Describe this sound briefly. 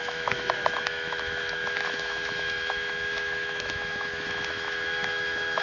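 Electric trolling motor running at a steady speed, a constant whine made of several steady tones. Scattered light clicks and knocks over it.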